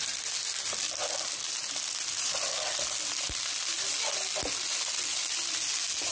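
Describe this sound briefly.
Fusilli pasta with peas sizzling steadily in a frying pan as a wooden spoon stirs it, with a few sharp knocks of the spoon against the pan.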